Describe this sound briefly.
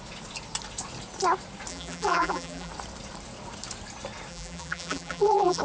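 A cat meowing a few times: short calls that each fall in pitch.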